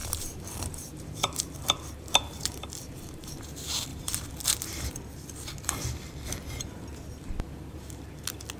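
A small utility knife sawing through a crisp baked puff pastry roll: the flaky layers crackle and crunch in many short, faint bursts.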